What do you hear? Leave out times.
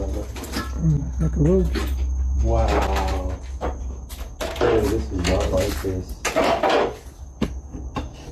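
Crickets chirring in one steady high tone, under footsteps crunching and sharp knocks on scattered debris.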